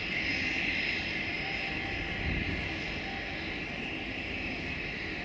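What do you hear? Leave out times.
Cessna 208 Caravan floatplane's turboprop engine running steadily as the plane moves across the water on its floats, with a high steady whine over the engine and propeller noise.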